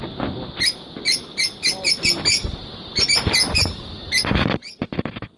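Lutino peach-faced lovebirds chirping: short, high-pitched squeaky calls repeated in quick clusters. A brief loud rustle comes a little past halfway.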